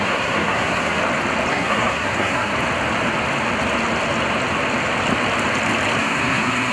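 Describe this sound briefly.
Steady, even rushing of water, with no breaks or separate drops or knocks.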